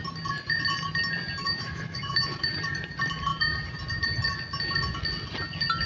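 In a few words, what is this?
sheep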